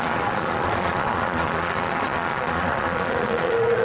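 Steady road traffic noise with voices in the background; a steady tone comes in near the end, sliding up slightly and then holding.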